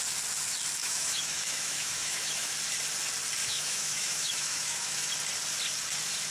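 Outdoor ambience: a steady high hiss with short high chirps scattered through it, a few every second, over a faint low hum.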